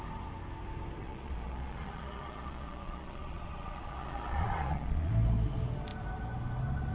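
Engine and road noise heard from inside a moving car, a steady low rumble that grows louder about halfway through as the car picks up speed.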